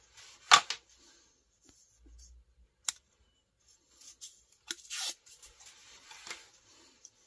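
Handling noise as a closed Benchmade Freek 560-03 folding knife is pulled from its cloth drawstring pouch and turned in the hands. Fabric rustles under a series of sharp clicks and taps, the loudest about half a second in.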